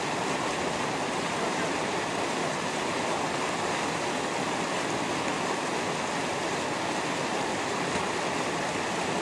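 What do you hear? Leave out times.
Steady rush of flowing river water, an even noise with no distinct events.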